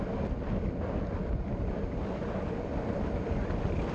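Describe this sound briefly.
Wind rushing over the microphone during a fast downhill descent, with a steady road-noise hum underneath.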